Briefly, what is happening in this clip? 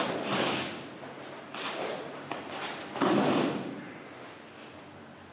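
Thuds and footfalls of bare feet and bodies on foam mats during an aikido throw.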